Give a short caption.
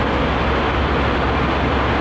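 Steady cabin noise of an Airbus A320 in flight: an even rush of engines and airflow, heaviest in the low end.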